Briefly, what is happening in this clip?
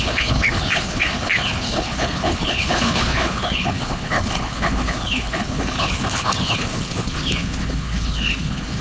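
A dog digging and scratching at loose soil and roots with its front paws, in quick runs of strokes.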